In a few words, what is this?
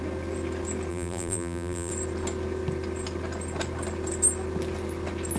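horse harness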